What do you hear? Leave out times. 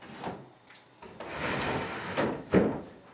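Wooden tambour door of a rosewood cabinet being slid back and forth in its waxed tracks: an irregular run of sliding rubs and clicks as the slats run along the track, with a few longer slides.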